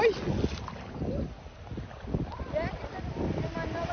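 Wind buffeting the microphone over small waves washing in the shallows, with brief voices at the start and near the end.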